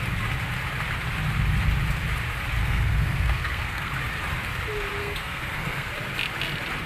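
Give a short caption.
Steady rain falling, an even hiss, over a low, uneven rumble, with a few faint clicks.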